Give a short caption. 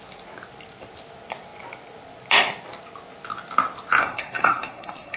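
Ice being bitten and chewed up close.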